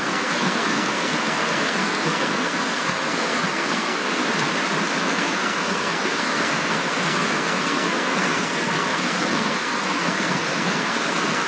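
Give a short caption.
A small river running steadily: an even rush of flowing water.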